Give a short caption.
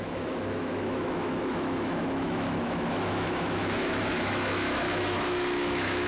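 Offshore performance powerboat's engines running hard, with water rushing and spray off the hull.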